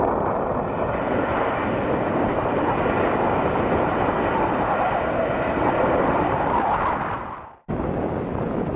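Jet engines of a Delta Airbus A321 rolling along the runway, a loud, steady noise. It fades away just before a cut about seven and a half seconds in. After the cut comes quieter wind noise on the microphone.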